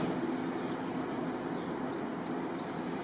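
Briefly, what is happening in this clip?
Jet engine roar from the Airbus A220-300's Pratt & Whitney PW1500G geared turbofans flying a display.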